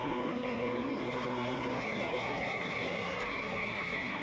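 FS D.345 diesel locomotive running steadily at close range beside its engine-room louvres, a loud engine hum, with a higher whine coming in about halfway through.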